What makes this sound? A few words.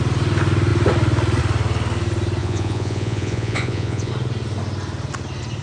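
engine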